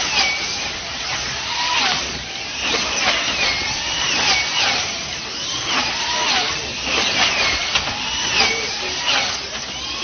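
Racing slot cars' small electric motors whining around a banked track, each passing car giving a rising-then-falling whine, over and over about once a second.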